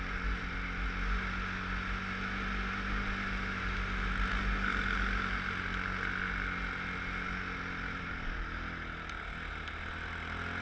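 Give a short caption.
Off-road vehicle's engine running while riding across sand, picked up by a helmet-mounted camera.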